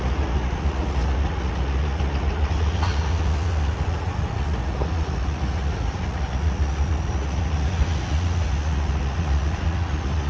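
Steady low mechanical rumble of running machinery, with an even wash of noise over it and no distinct beats or strokes.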